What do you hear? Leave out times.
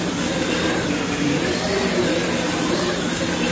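Tyco HO slot car with a rebuilt 2.8 ohm armature motor running laps on a plastic track: a steady motor whine that rises and falls in pitch as the car speeds up and slows through the turns. The motor is running much smoother now that a pressed-on bushing has been removed from the armature.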